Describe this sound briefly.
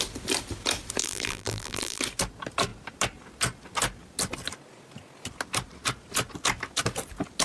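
Hands squishing, kneading and stretching slime, giving a run of wet crackling clicks and pops.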